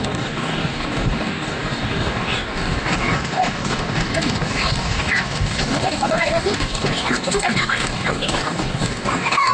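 Small children's high voices calling out in short scattered cries, growing more frequent from about two and a half seconds in, over a steady rushing noise and footsteps on stony ground.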